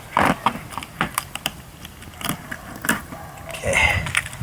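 Irregular small cracks and clicks of a flathead catfish's bones and gristle breaking as the carcass is snapped and pulled apart by hand, the sharpest crack less than half a second in. A dull low handling noise comes near the end.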